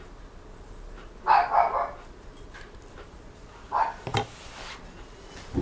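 A dog barking: three short barks about two seconds apart.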